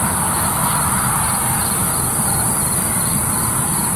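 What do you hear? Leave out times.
Steady high-pitched chorus of night insects.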